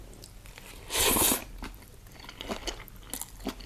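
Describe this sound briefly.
Close-up eating sounds of cold noodle salad with vegetables.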